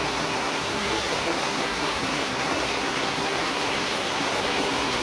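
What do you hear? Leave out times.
Small waterfall cascading over rocks in a forest stream: a steady rushing of water.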